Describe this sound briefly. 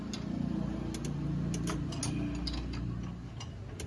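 Hand wrench being worked on the lower ball-joint nut of a Porsche Boxster 986 front suspension.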